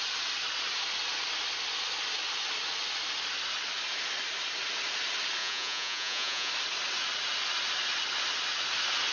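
Steady hiss of a light aircraft's cockpit intercom feed in flight, with no distinct engine tone, growing slightly louder near the end.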